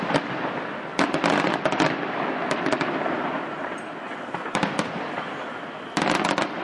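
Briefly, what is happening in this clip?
Aerial fireworks display: repeated shell bursts, some coming two or three close together, over a constant din of crackling between them.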